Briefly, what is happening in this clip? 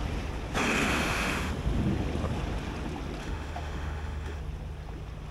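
Small sea waves lapping against granite shore rocks.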